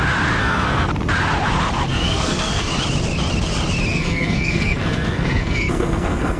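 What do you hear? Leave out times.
Small motorcycle riding along at a steady pace, its engine running under a constant rush of wind on the microphone.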